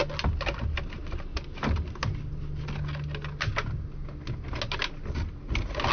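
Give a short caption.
Plastic clicks and knocks as a plastic filter-housing wrench grips and tightens blue plastic water-filter housings, many irregular sharp clicks throughout. A low steady hum runs underneath.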